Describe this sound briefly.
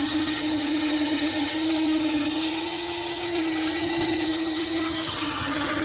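Electric needle (poker) concrete vibrator running continuously, its motor giving a steady whine whose pitch shifts slightly now and then as the vibrating needle is worked through fresh concrete to compact it.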